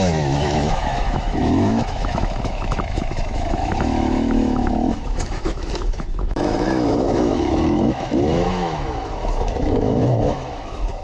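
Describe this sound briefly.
Enduro dirt bike engines revving up and down over and over.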